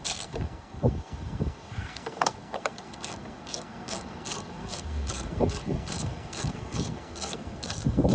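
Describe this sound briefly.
Socket ratchet wrench turning fasteners.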